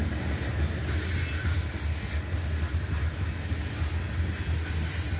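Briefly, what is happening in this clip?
BNSF coal train's open-top cars rolling steadily past a grade crossing: a continuous low rumble with the clicking of wheels over rail joints.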